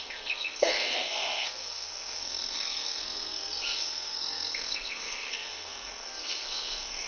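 Insects keeping up a steady, thin high-pitched drone, with a few short bird chirps. A brief rustling noise comes about half a second in.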